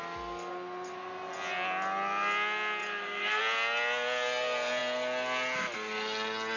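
Racing sidecar outfit's engine accelerating hard, its pitch climbing for several seconds, then dropping sharply at a gear change about five and a half seconds in before pulling on, growing louder as it comes closer.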